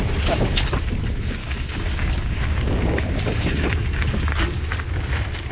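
Mountain bike rolling along a dirt trail: wind buffeting the handlebar camera's microphone in a steady low rumble, with tyres crunching over dry leaf litter and frequent small knocks and rattles from the bike over bumps.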